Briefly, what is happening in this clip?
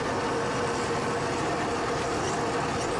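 Tractor engine running steadily.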